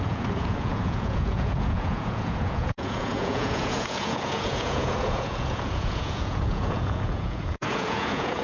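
Homemade electric go-kart driving on pavement: a steady rush of tyre and wind noise with low rumble and no engine note. A faint electric-motor whine rises in the middle stretch, and the sound breaks off briefly twice at edit cuts.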